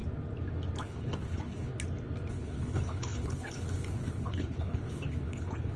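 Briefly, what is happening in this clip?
Small, irregular clicks of steel toenail nippers snipping and picking at toenail edges over a steady low hum.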